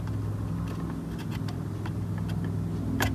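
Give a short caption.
Soldering iron tip scraping and clicking against the bent-over leads of an IC on the back of a circuit board as they are pushed upright.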